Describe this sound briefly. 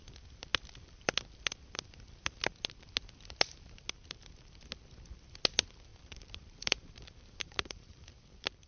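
Wood campfire of split logs crackling.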